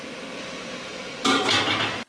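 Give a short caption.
Kitchen room sound with steady low noise.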